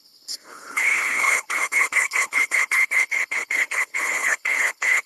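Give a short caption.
Jungle fowl hen calling.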